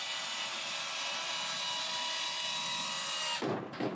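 Coop Controls automatic coop-door actuator motor running steadily with an even whir as its arm pulls the door closed. It cuts off abruptly about three and a half seconds in with a knock.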